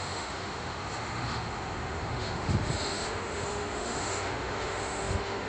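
Insects calling in short, high-pitched trills that come and go every second or so over a steady outdoor hiss, with two dull low thumps, one near the middle and one near the end.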